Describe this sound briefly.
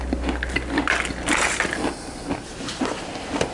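A mouthful of sunflower seeds being crunched and chewed.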